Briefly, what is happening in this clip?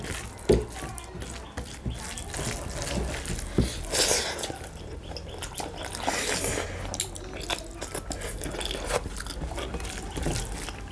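Close-up wet eating sounds: chewing and lip-smacking, with fingers mixing rice and curry on brass plates. Many short, irregular clicks and taps.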